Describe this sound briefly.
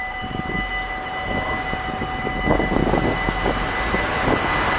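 Level crossing warning bells ringing steadily while the crossing is closed.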